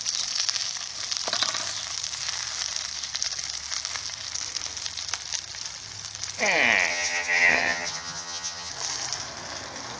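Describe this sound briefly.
Rainbow trout pieces frying in oil in a nonstick skillet: a steady sizzle.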